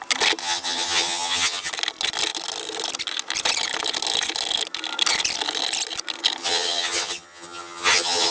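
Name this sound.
drawknife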